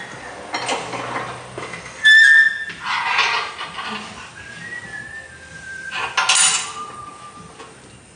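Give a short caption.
Steel plates and tooling being set down and shifted on a hydraulic press bed: sharp metal clanks that ring briefly.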